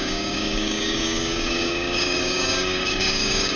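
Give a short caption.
Dirt bike engine pulling hard through a gear.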